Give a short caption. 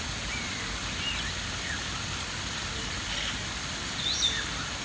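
Many short bird chirps and whistles from several birds, scattered irregularly over a steady background hiss.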